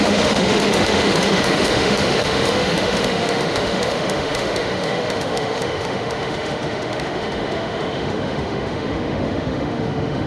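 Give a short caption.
Class 59 diesel locomotive running light engine.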